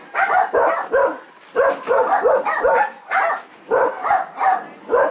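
Pyrenean Mountain Dog puppies barking in quick runs of short, high barks, several a second with brief pauses between runs.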